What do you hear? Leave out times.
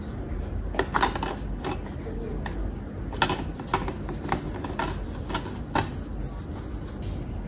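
Hard plastic toy kitchen pieces, toy food and a cup, being handled and set down in a plastic toy sink: a string of light, irregular clicks and knocks, some in quick pairs.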